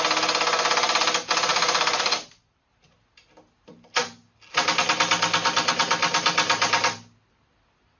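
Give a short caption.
Cordless impact driver driving long deck screws into wooden joist blocking, in several runs of rapid hammering.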